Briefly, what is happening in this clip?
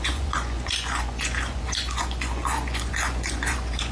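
Close-miked chewing and biting of chewy beef-skin strips.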